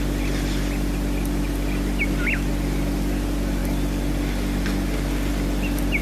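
Steady low droning hum with a few short bird chirps over it: a pair about one and a half seconds in and another pair near the end.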